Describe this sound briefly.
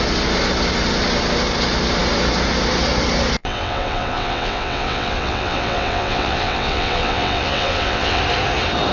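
A container ship's engine room running at sea.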